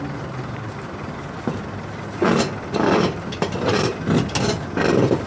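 Catamaran hull being shifted on its boat trailer: a run of about six short, loud scraping and creaking noises over some three seconds, starting about two seconds in.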